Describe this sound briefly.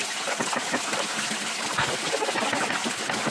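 Hands kneading and squeezing dark lumps through white powder in a plastic tray.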